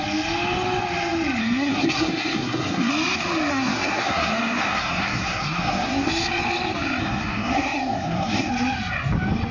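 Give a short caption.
Toyota Supra drift car's engine revving hard, its pitch falling and climbing again many times as the throttle is worked through the drift, over continuous tyre squeal and skidding.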